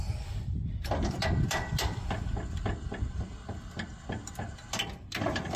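Electric deck-lift motor on a 2003 Murray Performance GT lawn tractor running, its arm pulling on the rock shaft to change the mowing deck's height, with several clicks and knocks along the way.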